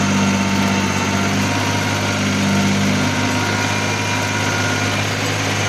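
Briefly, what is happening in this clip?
Tractor diesel engine running under load, driving a Shaktiman rotary tiller (rotavator) through the soil.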